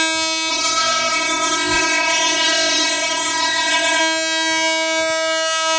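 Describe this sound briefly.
Horn of a WAP7 electric locomotive sounding in long blasts.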